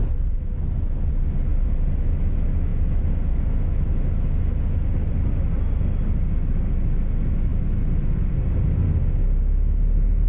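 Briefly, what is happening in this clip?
MAN 18.350 Modulo bus's diesel engine running under way, heard from inside the passenger cabin over steady tyre and road noise.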